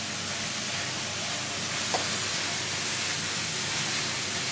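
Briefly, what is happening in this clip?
Chopped leafy greens sizzling with a steady hiss as they fry in a wok and are stirred.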